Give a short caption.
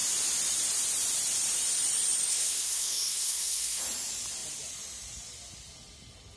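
Loud steady hiss of pressurized water and air escaping from the MV water spray system's overhead pipework under hydrotest.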